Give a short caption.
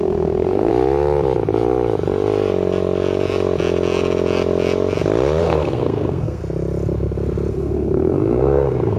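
ATV engine revving up and down as the quad is ridden over rough snowy ground, its pitch rising and falling several times.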